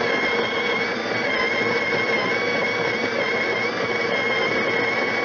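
Breville Barista Touch Impress espresso machine's built-in conical burr grinder grinding coffee beans into the portafilter at grind setting 18. It makes a steady motor whine with a gritty grinding noise underneath.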